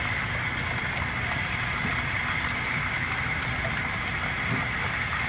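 HO scale model freight cars rolling along the track: a steady rolling rattle with scattered light clicks from the wheels over rail joints.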